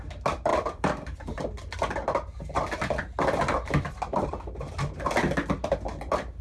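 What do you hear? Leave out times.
Plastic sport-stacking cups clacking rapidly and continuously as two stackers build up and take down their stacks in a practice cycle run.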